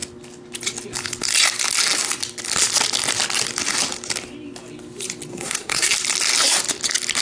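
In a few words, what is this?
foil wrapper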